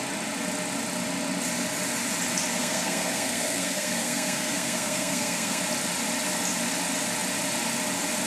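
Steady motor drone, like a fan running, with a hiss over it and no change in level.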